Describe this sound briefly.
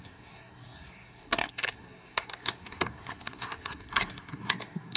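Quarter-inch drive ratchet with a 10 mm socket clicking in quick runs of small ticks as it loosens fasteners.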